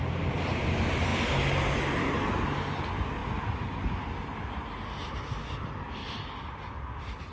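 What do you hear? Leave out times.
A motor vehicle passing along the street.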